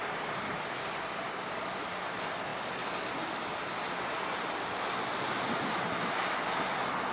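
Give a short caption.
Steady street traffic noise.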